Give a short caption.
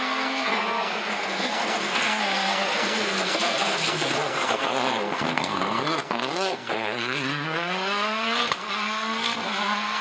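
Rally cars running flat out on a gravel stage, one after another: engines revving hard, pitch climbing and dropping sharply through quick gear changes as each car brakes and accelerates.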